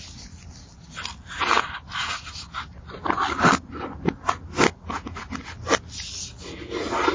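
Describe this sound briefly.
Folding knife blade slicing the seal stickers along the edges of a cardboard phone box: short scraping cuts and sharp clicks of the blade against the cardboard.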